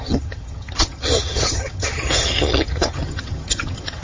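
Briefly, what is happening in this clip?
A person chewing a soy-sauce-dipped soup dumpling close to the microphone: wet mouth clicks.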